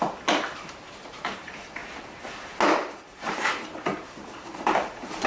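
Knocks and clicks from a child car seat's plastic shell and fittings as it is adjusted by hand and pushed down into a padded wheeled travel bag, about eight of them, the loudest about two and a half seconds in.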